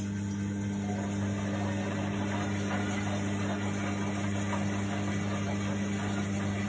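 Indesit front-loading washing machine running: a steady low hum with a rushing noise over it that thickens a little about a second in.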